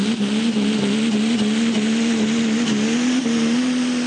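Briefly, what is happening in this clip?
Diesel Dodge Ram pulling truck under full throttle hauling a sled.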